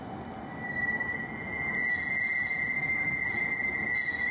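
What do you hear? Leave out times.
CAF Urbos 3 tram's wheels squealing as it takes a tight curve of street track.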